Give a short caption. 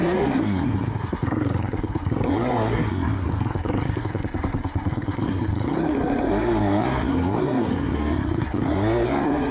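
Dirt bike engine revving up and down over and over, blipped in low gear as the bike climbs over rocks and up a steep dirt trail. The bike knocks and clatters over the stones.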